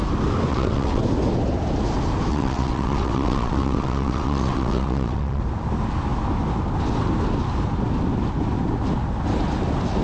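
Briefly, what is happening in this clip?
Steady rumble of wind and tyre noise from a car driving along a paved highway, with wind buffeting the camera microphone.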